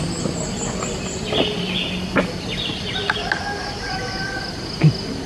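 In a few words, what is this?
insects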